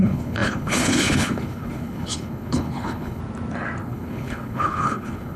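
A breath blown over a hot spoonful of food to cool it, heard as one short gust about a second in. Then a few faint clicks of spoon and mouth as the bite is taken.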